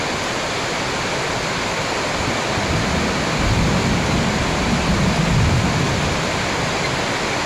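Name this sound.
noise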